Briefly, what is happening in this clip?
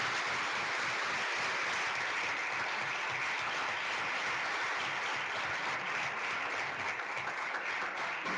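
Audience applauding.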